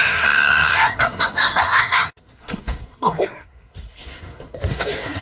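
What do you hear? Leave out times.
People laughing.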